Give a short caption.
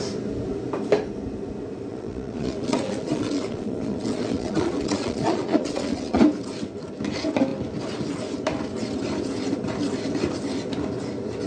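A spatula scraping and knocking against a large metal cooking pot while thick tomato-onion masala is stirred, with scattered sharp clicks over a steady low rush.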